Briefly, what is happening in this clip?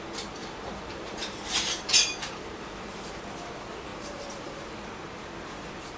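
Kitchenware clinking and rattling off camera a few times over a steady low hiss.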